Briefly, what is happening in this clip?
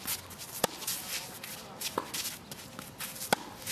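Tennis rally.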